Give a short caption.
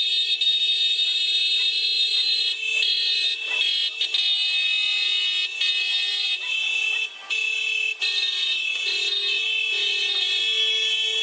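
Several car horns held down together in long, continuous honking.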